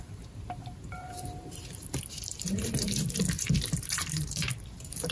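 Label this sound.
spatula stirring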